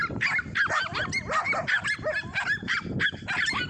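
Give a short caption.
A pack of dogs barking and yapping at once, the barks overlapping without a break, as they hold a large lizard at bay.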